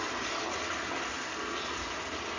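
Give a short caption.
American Standard Madera toilet flushing.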